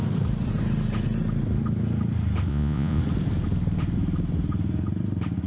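Motorcycle engine running steadily while riding, heard from on or beside the bike, with a sharp tick about every second and a half.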